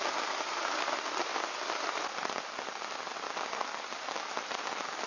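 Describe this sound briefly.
Heavy rain falling in woodland: a steady hiss thick with individual drops ticking.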